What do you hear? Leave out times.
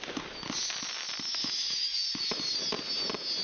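Brothers Pyrotechnics Godfather Display Kit firework cake firing.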